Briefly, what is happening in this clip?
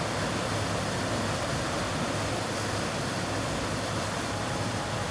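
Water from a holding tank gushing at full force out of a large outlet gate into a water-ride channel, churning in a steady, loud rush as the ride refills.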